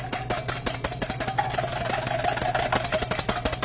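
Wire whisk beating a whole egg in a stainless steel bowl: fast, even strokes of the wires clicking against the metal, with the bowl ringing under them, stopping at the end.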